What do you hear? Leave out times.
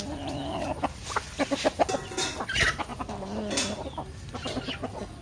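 A flock of chickens clucking while pecking at scattered rice on concrete, with short calls and sharp taps throughout.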